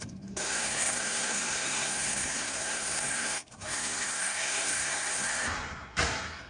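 Hand-held electric drill with a driver bit spinning spoke nipples tight on a motorcycle spoke wheel rim. It runs in two stretches of about three and two seconds, its motor pitch wavering as the nipples take up. A few sharp knocks follow near the end.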